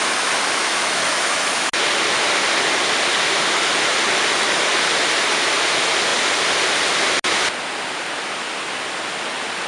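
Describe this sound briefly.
Waterfall pouring over a stone weir and splashing into the pool below: a steady rushing hiss.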